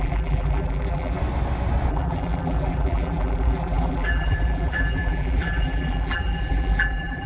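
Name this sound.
locomotive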